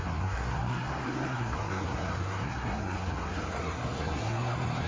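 Diesel engine of a GM Scenicruiser PD-4501 intercity coach running as the bus pulls slowly past, a steady low rumble that grows louder near the end as the rear engine bay comes alongside.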